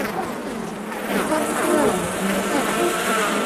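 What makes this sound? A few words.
bees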